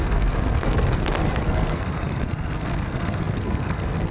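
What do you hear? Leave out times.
Motorcycle riding at highway speed.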